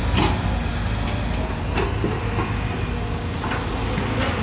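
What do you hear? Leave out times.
Hyundai 330-series crawler excavator's diesel engine running steadily under load as it digs.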